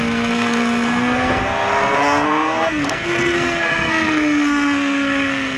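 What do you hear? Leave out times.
Kawasaki ZX-6R inline-four engine running hard at racing revs.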